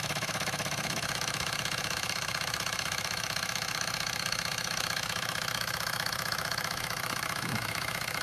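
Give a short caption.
Wilesco D10 toy stationary steam engine running steadily: a fast, even chuffing from the small cylinder as the flywheel spins. Its vibration makes it rattle loudly on the ceramic tile it is sitting on.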